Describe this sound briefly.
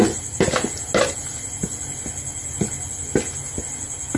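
Cake batter being poured from a plastic bowl into a pot, with a spoon scraping the bowl and knocking against bowl and pot.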